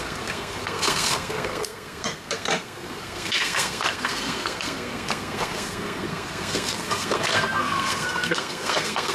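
Paper being handled in short, irregular rustling bursts: scissors trimming wrapping paper around a notebook cover, then sheets sliding and being smoothed flat by hand.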